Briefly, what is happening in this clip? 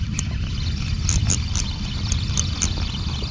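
Fishing reel clicking and whirring.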